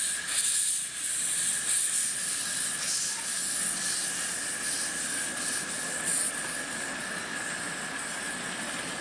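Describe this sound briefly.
Ride-on miniature live steam locomotive, a model of NSW 36 class 3658, hissing steam from around its cylinders. A steady high tone runs through the hiss.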